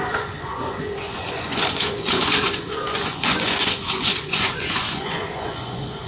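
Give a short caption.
Potting soil being scooped and added to a plastic plant pot.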